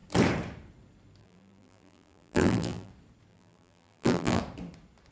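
Three loud thuds about two seconds apart, each with a short echo; the last is ragged, several hits landing close together. They are a group of actors stomping in unison on a stage floor.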